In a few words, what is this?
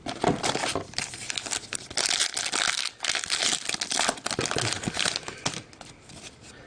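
card pack wrapper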